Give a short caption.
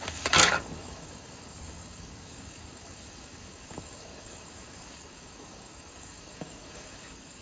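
Crickets keeping up a steady high-pitched chirring.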